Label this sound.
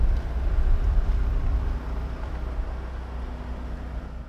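wind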